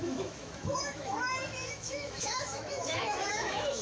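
Several people talking over one another, lively overlapping voices calling out.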